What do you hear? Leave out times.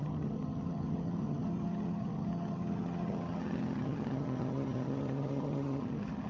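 Dirt late model race car's V8 engine at racing speed, heard from inside the cockpit: the pitch climbs steadily down each straight.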